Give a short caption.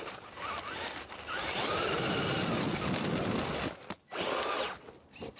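The electric motor of a Traxxas Slash 2WD RC truck whines up and down with the throttle over loud rumbling tyre and road noise, heard from a camera mounted on the truck.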